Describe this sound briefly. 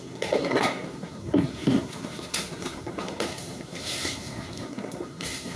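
A few scattered knocks and clatters over a faint steady background.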